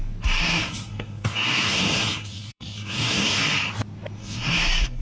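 A person making heavy, rhythmic breathing noises, one breath about every second, over a faint steady low hum.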